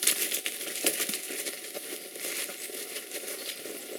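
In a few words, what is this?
footsteps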